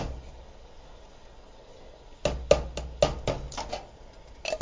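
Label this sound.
tin can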